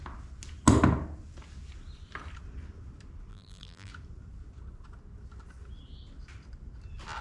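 Handling noises from hands-on work: one sharp knock about half a second in that rings briefly, then light clicks and rustles, with a few faint high chirps.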